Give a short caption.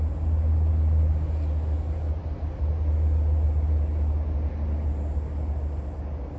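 Wind buffeting the microphone in gusts.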